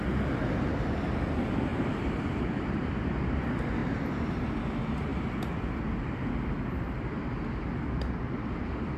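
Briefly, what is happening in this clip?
Road traffic: a steady rumble of passing vehicles.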